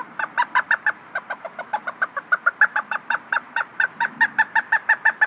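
Mouth-blown squirrel call giving a fast run of short chirping barks, about five or six a second, imitating the bark of an eastern gray or fox squirrel.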